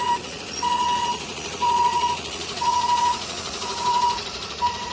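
Reversing alarm of a flatbed stake-bed truck beeping six times at one pitch, about once a second, over a steady low rumble.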